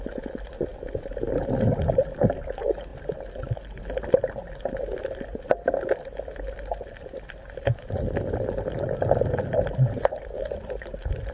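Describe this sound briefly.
Water as heard by a camera microphone held underwater and at the surface.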